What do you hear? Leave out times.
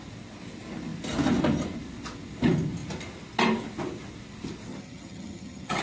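Kitchenware being handled and set down: scattered knocks and clatters of a kettle, pitcher and pots.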